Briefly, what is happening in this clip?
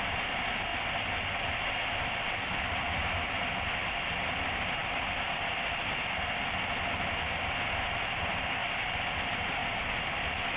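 Light aircraft's piston engine and propeller droning steadily with heavy airflow rush, at reduced power on a long final approach.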